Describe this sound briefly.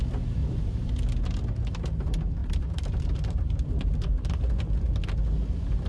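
Vehicle running: a steady low engine and road rumble.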